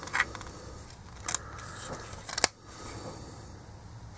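Small screwdriver prying and scraping at the silicone-glued plastic cover of an LED bulb, three short sharp scrapes about a second apart.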